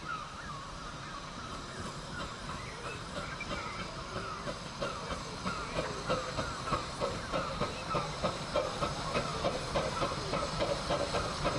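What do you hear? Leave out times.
A Romney, Hythe & Dymchurch Railway 15-inch-gauge steam locomotive approaches hauling its train, its exhaust beating in a regular rhythm that grows louder as it nears.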